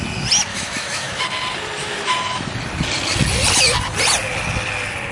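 Losi Promoto-MX RC dirt bike's electric motor and chain drive whining as it rides by on asphalt, loudest about three and a half seconds in, the pitch falling as it moves away.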